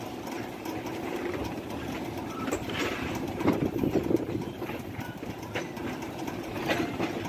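Wheels of a passenger coach running slowly over the track, with a steady rumble and irregular clacks over the rail joints. A cluster of louder clacks comes about three to four seconds in.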